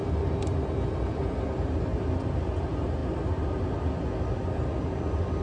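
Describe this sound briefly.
Steady aircraft cabin noise heard from inside the cockpit on final approach: an even engine and airflow drone with a constant low hum.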